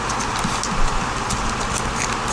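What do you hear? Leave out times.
Pokémon trading cards being handled and flipped through, with scattered light clicks and rustling.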